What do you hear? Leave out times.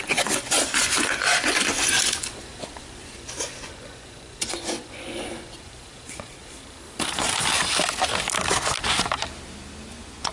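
Cardboard box and packaging being handled and opened: three spells of rustling and crinkling.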